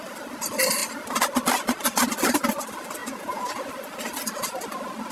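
A spoon scooping meat filling and tapping and scraping it onto a plate, a quick run of clicks and knocks in the first half that then dies down.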